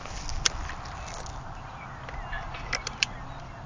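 Low outdoor rumble of wind on the microphone, with a few faint clicks about half a second in and again around three seconds in.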